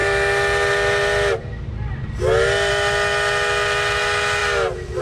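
Case steam traction engine's steam whistle blowing three long blasts of several pitches together, each sliding up a little as it opens. The third is still sounding at the end. A steady low rumble runs underneath.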